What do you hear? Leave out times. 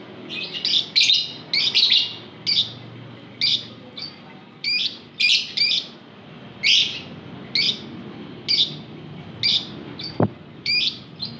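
A flock of lovebirds chirping.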